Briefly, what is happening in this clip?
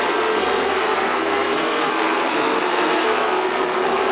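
Pack of Pro Truck race trucks' V8 engines running at racing speed around a short oval, a continuous drone whose pitch rises and falls as they go through the turns.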